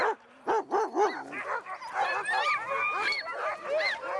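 Huskies yipping, whining and yelping in short calls that rise and fall in pitch. Several voices overlap at different pitches, with runs of quick, repeated yelps.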